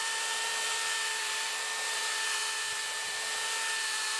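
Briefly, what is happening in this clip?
Handheld electric belt sander running steadily as it sands a wooden window sash repaired with epoxy.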